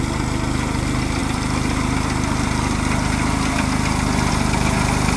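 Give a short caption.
Engine of a walk-behind rice reaper running steadily as it cuts standing paddy, getting louder as the machine comes closer.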